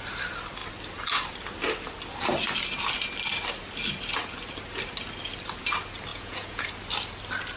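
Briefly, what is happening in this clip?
Close-miked crunching and chewing of crisp plantain chips: irregular crackles as the chips are bitten and chewed, with a few sharp, louder crunches.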